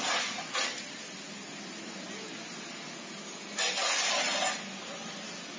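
Curved metal swords clashing against round metal shields in a sword-and-shield bout: sharp clangs near the start and about a second in, then a louder, longer run of clashing about four seconds in.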